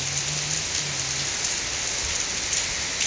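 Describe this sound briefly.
Heavy downpour.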